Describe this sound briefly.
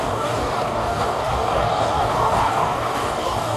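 Boat engines running steadily under a loud, even rushing noise.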